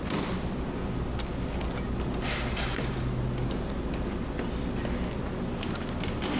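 Steady low hum of a bakery kitchen, with a few light knocks and rustles as baked bagels are handled in a tray.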